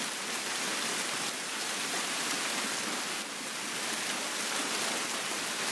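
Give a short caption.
Heavy hail pelting paved ground and parked cars in a dense, steady patter of countless small impacts.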